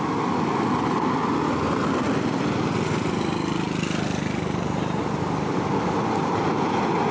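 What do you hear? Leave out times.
Road traffic: motorbikes and other vehicles passing one after another, each pass swelling and fading over a constant hum.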